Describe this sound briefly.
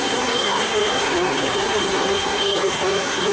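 Hoover WindTunnel Rewind upright vacuum cleaner running, pretty loud.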